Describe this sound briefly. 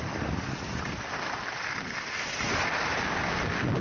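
Wind rushing over the microphone of a camera carried by a moving skier, mixed with the hiss of skis sliding on groomed snow.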